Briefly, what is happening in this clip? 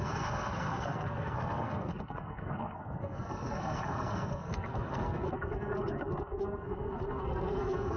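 Underwater sound of a scuba dive: a diver breathing through a regulator.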